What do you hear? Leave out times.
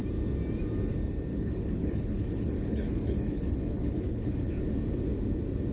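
Steady low drone of a twin-engine jet airliner heard inside the cabin at a window seat beside the wing, with engine and airflow noise during the climb after takeoff.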